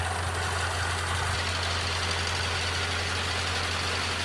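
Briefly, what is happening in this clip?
Scania R500 truck's V8 diesel engine idling steadily.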